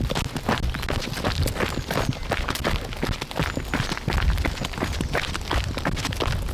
Sound effects > Human sounds and actions
A person running on gravel with birds chirping in the background.
birds, nature, park, run, running